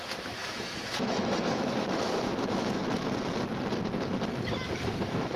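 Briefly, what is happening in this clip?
Wind buffeting the microphone over choppy lake water, a rushing noise that comes and goes in gusts.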